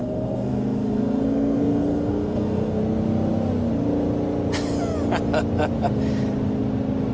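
6.2-litre V8 of a 2024 GMC Sierra Denali Ultimate pickup accelerating through its active exhaust, heard from inside the cabin. The engine note climbs steadily, drops about three and a half seconds in and again near the end as the 10-speed automatic upshifts, then climbs again.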